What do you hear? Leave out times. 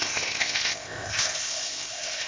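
Dosa cooking on a hot tawa.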